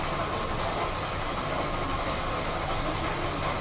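Coffee shop room ambience: an even, steady low rumble with no distinct events.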